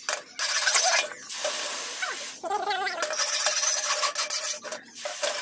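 Hot steel cleaver blade being quenched in a tank, sizzling and bubbling in several bursts as it is plunged and moved through the liquid, some bursts with a warbling whistle.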